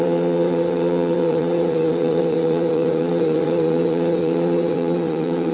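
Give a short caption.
A man chanting a mantra as one long, steady low tone.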